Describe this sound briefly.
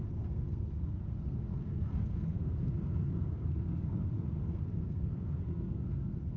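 Steady loud rumble of a jet airliner heard from inside the cabin, as its engines and airframe run near the ground at night.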